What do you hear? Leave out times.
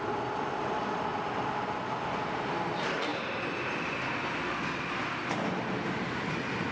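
Plasma torch of a CNC pipe cutting and beveling machine hissing as it cuts a large-diameter steel pipe.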